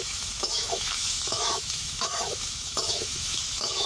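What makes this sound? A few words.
frying food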